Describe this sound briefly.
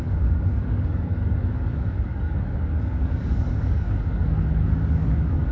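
Steady low road rumble inside a moving car's cabin: tyre and engine noise at cruising speed.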